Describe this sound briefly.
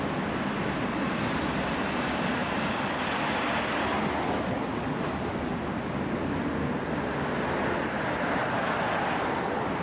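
Road traffic.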